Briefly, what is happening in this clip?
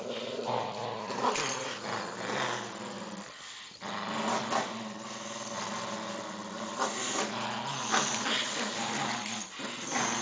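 Two small dogs growling near-continuously as they tug on a plush toy in play, with a few short breaks.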